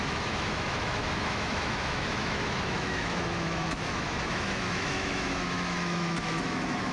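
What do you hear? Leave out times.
Turbocharged Subaru GC8 Impreza rally car's flat-four engine under hard driving, its pitch climbing and dropping back over and over with throttle and gear changes, over steady road and wind noise.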